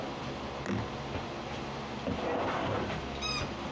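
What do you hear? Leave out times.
Handling noises close to the microphone.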